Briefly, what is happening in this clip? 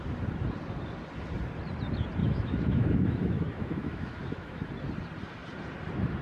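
Wind buffeting the microphone in gusts, with a low rumble that swells several times over a steady engine drone from the ship and tugs.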